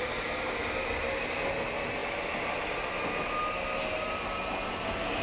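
Tokyu 2020 series electric train running: steady rumble of running noise with faint motor tones slowly rising in pitch as it picks up speed. The motor sound is quite quiet.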